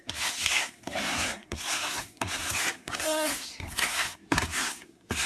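Hay and wood-shaving litter rustling and scraping in a plastic litter box, in a run of short strokes as it is pushed about by hand.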